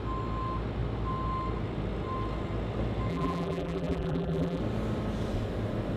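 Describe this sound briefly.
Diesel farm machinery running steadily.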